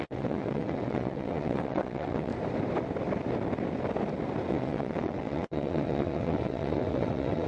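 Honda Crosstourer motorcycle riding at road speed: a steady wind rush on the microphone over the low running of its V4 engine. The sound cuts out for an instant twice, just after the start and about halfway through.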